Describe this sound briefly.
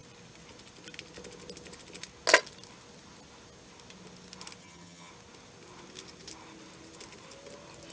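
Chainsaw chain links jangling and metal parts clinking as the guide bar and chain are handled and fitted back onto the saw body, with a few sharp knocks of metal on metal.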